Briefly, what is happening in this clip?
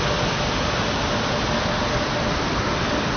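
Whitewater and waterfalls on Raymondskill Creek.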